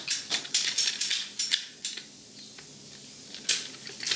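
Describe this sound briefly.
Hand ratchet pipe cutter clicking and snapping as it bites through a brown PVC water pipe, a run of irregular sharp clicks mixed with the clatter of the pipe and tools being handled.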